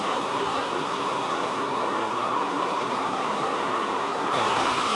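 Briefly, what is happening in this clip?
Atlantic Ocean surf.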